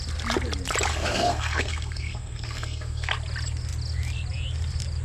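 Handling noise from a nylon cast net as small fish are worked out of its mesh: soft rustling with a few scattered clicks, over a steady low hum.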